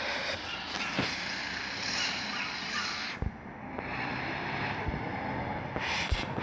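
Bin lorry's diesel engine running as the truck drives slowly off, with a few short knocks and a sharper one near the end.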